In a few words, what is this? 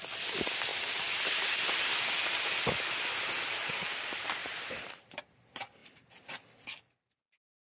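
sizzling food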